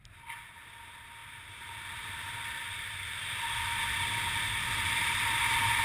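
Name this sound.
wind noise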